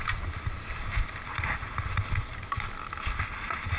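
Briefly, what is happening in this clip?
Skis sliding and scraping over snow on a fast downhill run, a continuous hiss with frequent sharp clicks and knocks, heard through a helmet-mounted camera with a low rumble of wind and buffeting.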